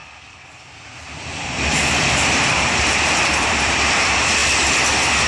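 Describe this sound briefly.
Passenger train crossing a steel girder bridge.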